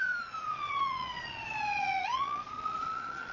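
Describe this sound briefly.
A siren wailing.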